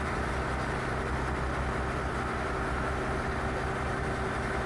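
Fishing boat's engine running steadily, a constant hum that doesn't change.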